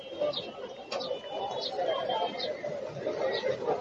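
Indistinct background voices, with short high bird chirps repeating about once a second.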